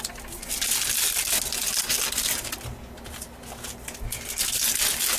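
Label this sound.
card pack wrapper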